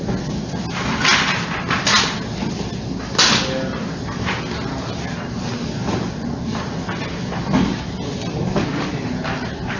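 Paper being handled: a few short, sharp rustles in the first few seconds, the loudest about three and a half seconds in, over steady room noise.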